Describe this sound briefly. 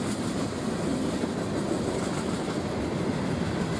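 Boxcars of a CSX freight train rolling past, their steel wheels running steadily on the rails.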